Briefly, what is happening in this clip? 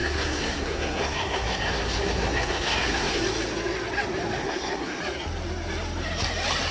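RC rock crawler trucks running over rocks and dry leaves: small electric motors and gear drives working, with leaves rustling under the tyres and occasional sharp clicks and knocks.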